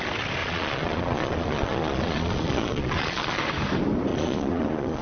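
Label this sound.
wind noise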